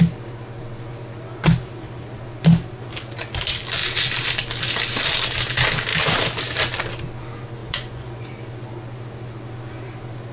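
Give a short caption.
Trading cards being handled and flipped through, with scattered sharp clicks of card edges, and two stretches of crinkling from a card pack's wrapper.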